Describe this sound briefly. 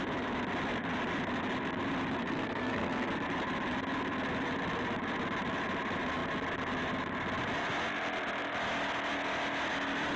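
Mini bike engines running steadily at cruising speed, heard loud and close from on board, with a dense rushing noise over the engine drone. The drone's pitch shifts a little a few times as the throttle changes, with no stops.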